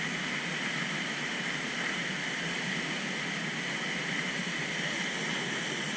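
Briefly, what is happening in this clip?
Waterfall falling into a rock pool: a steady, even rush of falling water.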